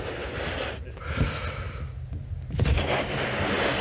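A person blowing up a balloon: three long breathy puffs of air, a short pause before the third, with low breath pops on the microphone about one and a half seconds in and just before the last puff.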